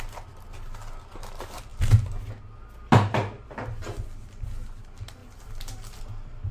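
Foil-wrapped trading card packs and their cardboard box being handled: crinkling and rustling in several short bursts, the loudest a little over two and a half seconds in.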